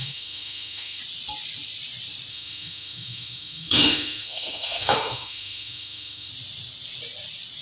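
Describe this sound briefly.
Grated coconut dry-roasting in a non-stick kadai.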